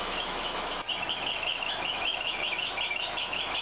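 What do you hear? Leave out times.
1977 Opel Manta engine idling steadily, heard close up under the open bonnet. The engine has just been revived after standing for years, on a new battery and fresh petrol.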